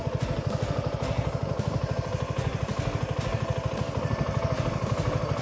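Suzuki V-Strom SX 250's single-cylinder engine running with a steady, even low beat.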